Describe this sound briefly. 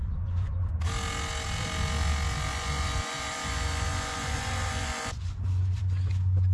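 Toyota LandCruiser 200 Series (VDJ200) 4.5-litre V8 turbodiesel idling, heard from underneath the vehicle, running so that its transmission pump pushes old automatic transmission fluid out through the disconnected cooler line during a flush.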